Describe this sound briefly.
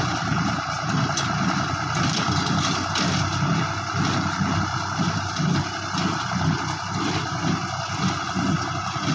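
A New Holland tractor's diesel engine running under load while it drives a New Holland small square baler. The baler is picking up dry sugarcane leaves and packing them into bales, with a steady rhythmic beat from the machinery.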